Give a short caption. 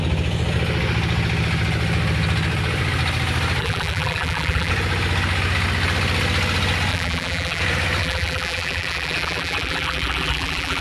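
A wooden river boat's engine running steadily, with water rushing and splashing along the hull.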